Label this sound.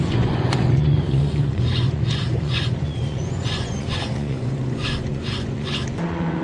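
trolling motor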